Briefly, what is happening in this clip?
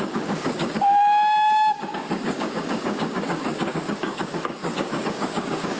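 GWR 2800-class 2-8-0 steam locomotive No. 2857 running along the line, heard from the front of the engine as a steady, dense running noise.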